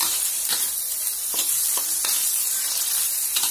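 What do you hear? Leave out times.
Spice paste with chilies and tomato sizzling in hot oil in a wok, with a steady hiss.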